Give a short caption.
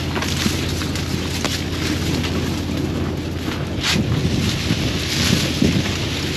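Footsteps and the rustle and crackle of dry, drought-curled corn leaves brushing against people walking between the stalks.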